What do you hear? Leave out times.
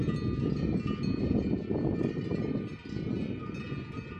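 Many cowbells on grazing cattle ringing continuously, a jangle of overlapping bell tones.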